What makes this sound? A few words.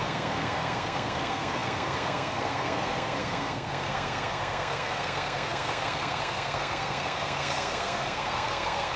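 fire engine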